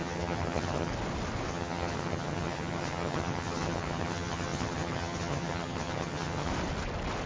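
Loud, steady rush of wind on the microphone of a moving motorcycle, with road and engine noise underneath.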